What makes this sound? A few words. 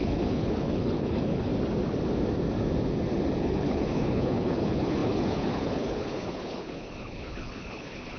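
ocean surf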